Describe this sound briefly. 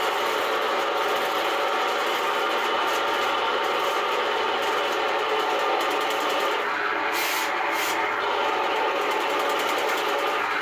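RIDGID K-60 sectional sewer machine running steadily, turning its 7/8-inch cable to clear a clogged areaway drain.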